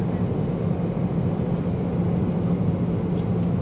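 Steady drone of an airliner heard from inside the passenger cabin: engine and air noise with a constant low hum.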